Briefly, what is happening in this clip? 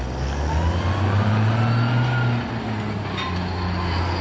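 International 955 tractor's diesel engine running and revving up and back down several times.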